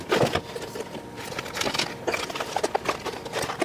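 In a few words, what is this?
disassembly handling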